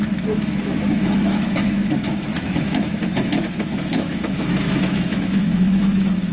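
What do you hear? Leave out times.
A 4x4's engine running at low revs, heard from inside the cab as it crawls over rock, its note rising and falling slowly as the throttle is worked.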